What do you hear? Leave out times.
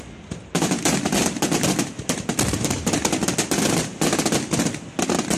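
Fireworks display: a dense, continuous barrage of rapid bangs from bursting aerial shells.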